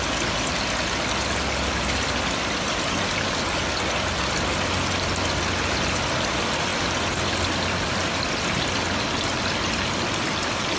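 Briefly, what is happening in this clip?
Water running steadily, an even rushing splash with no breaks, as from an inflow or aeration splashing into a goldfish tank.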